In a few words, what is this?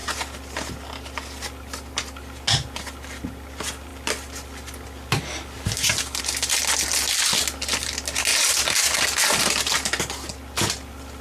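card wrapper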